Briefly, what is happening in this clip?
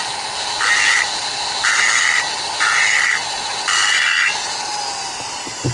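Handheld rotary tool running with a steady high whine, its small bit chamfering the port edges of a Yamaha CT2 175 two-stroke cylinder in many short grinding strokes, each a brief rasp.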